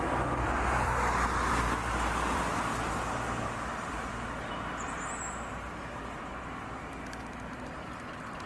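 Class 37 diesel locomotive's English Electric V12 engine running as it moves the test train, with a deep throb that is loudest in the first two seconds and then dies away.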